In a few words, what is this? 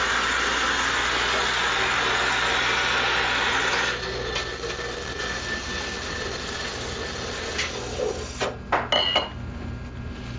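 machine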